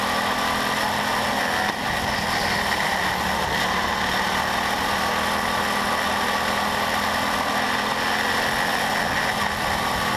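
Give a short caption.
Quarter midget race car engine running continuously at racing speed, heard from onboard the car as a loud, steady drone.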